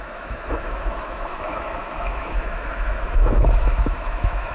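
Sea water lapping and sloshing, with wind rumbling on the microphone; the wind rises about three and a half seconds in. A few soft knocks come near the end.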